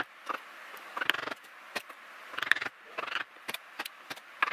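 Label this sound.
chisel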